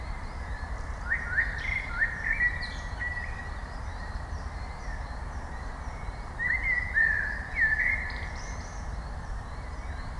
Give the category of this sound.
Soundscapes > Nature